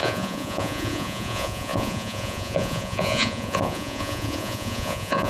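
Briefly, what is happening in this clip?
Sliced onions being stirred with a wooden spoon in a nonstick pot, the spoon knocking against the pot in a dozen or so irregular clicks, over a soft, steady sizzle of the onions frying in oil and butter as they start to caramelize.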